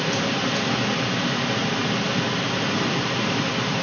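A steady, even rushing noise with no change in level, like the hiss of a running fan.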